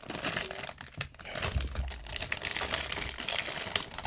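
Thin clear plastic bag crinkling and rustling in irregular small crackles as hands peel it off a sealed plastic Poké Ball toy.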